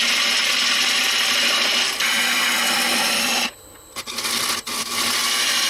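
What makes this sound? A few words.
wood lathe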